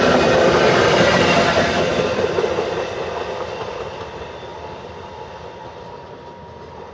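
VIA Rail passenger train passing, the rush and clatter of its cars and wheels on the rails fading steadily as the last car pulls away.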